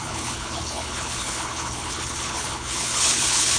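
Silver tinsel garland rustling faintly as it is pulled apart and untangled by hand, a little louder for a moment near the end.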